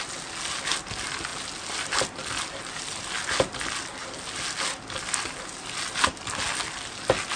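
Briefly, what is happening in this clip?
Hands in thin plastic gloves kneading ground meat for hamburg steak in a glass bowl: crinkling of the gloves over the wet squish of the meat.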